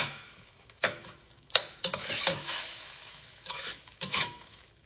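Metal slotted spatula stirring diced chicken, sauce and melting cheese in a stainless steel pot: wet scraping with irregular sharp clinks as the spatula hits the pot's sides and bottom.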